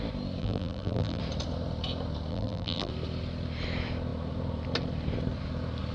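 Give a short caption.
Yamaha XJ6 motorcycle's inline-four engine running steadily at idle or low speed, with a few light clicks.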